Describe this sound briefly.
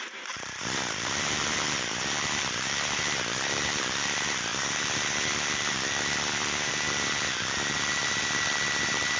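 Red corded electric drill boring into the ceramic tile and concrete of a stair step, a steady grinding with a high squealing whine from the bit.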